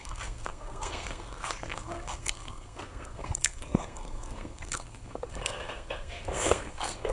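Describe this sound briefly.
Close-miked chewing of a shredded chicken salad with raw sliced onion and pickled chilies: a steady run of small wet crunches and mouth clicks.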